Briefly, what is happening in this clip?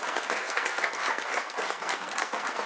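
Audience applauding.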